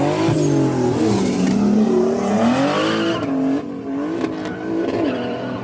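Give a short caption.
Drift cars' engines revving hard while sliding through a corner, with tyre squeal.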